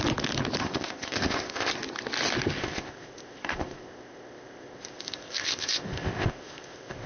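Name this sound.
plastic bag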